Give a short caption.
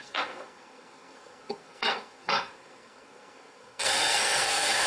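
A hammer striking a steel punch a few times to drive the old handle off a billhook.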